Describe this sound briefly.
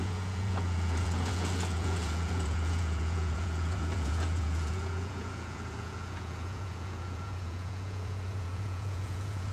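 Heavy diesel engine of earthmoving machinery running steadily with a deep, constant hum that swells and eases now and then, with occasional short clatters.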